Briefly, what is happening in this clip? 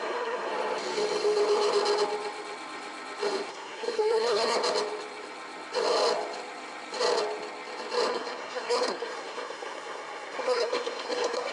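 Sieg mini lathe running with a steady pitched hum while a parting tool is fed into the spinning eccentric sheave to cut its raised rim.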